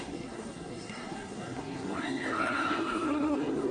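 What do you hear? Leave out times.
Tempesto steel roller coaster train running along its track with a steady rumble that swells, fades slightly and swells again as it passes.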